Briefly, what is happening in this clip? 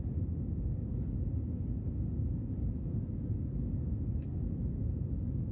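Steady low rumble of an Airbus A320's engines and airflow, even in level throughout.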